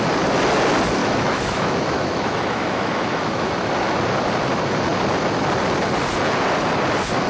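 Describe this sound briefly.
Steady rushing hiss on the audio of an EasyStar FPV model plane's video feed in flight.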